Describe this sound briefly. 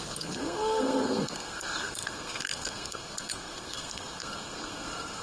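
A few sharp, separate clicks from hands working a lure and hook in a small pike's mouth, which is hard to free by hand.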